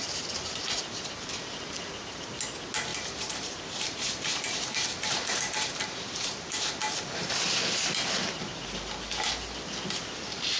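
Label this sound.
screws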